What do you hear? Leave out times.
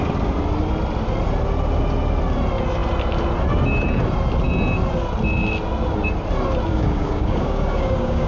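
Propane forklift engine running, its speed rising and falling as it maneuvers.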